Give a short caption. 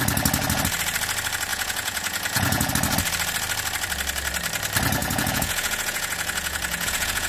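Enjomor 6cc hit-and-miss model petrol engine running.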